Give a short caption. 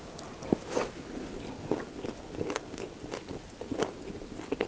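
Close-miked chewing of a mouthful of pork-belly gimbap (seaweed-wrapped rice roll with lettuce and pickled radish), with many small crunches and clicks.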